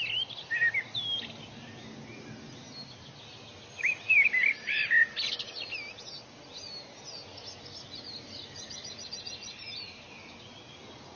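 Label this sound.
bird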